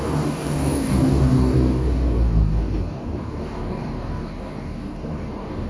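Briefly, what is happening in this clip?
Diesel multiple unit passing close by.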